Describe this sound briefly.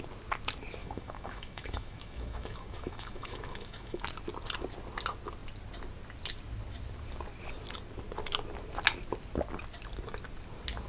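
Close-miked chewing and biting of food, with many irregular short wet clicks and occasional crunches.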